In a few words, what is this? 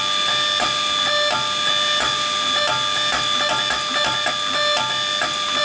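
hydraulic press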